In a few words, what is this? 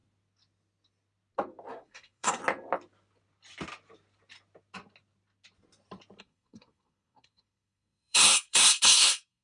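hand tools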